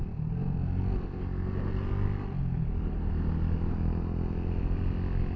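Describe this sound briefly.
A 2008 Sukida SK125's 125cc engine running steadily under way, heard through a microphone inside the rider's helmet.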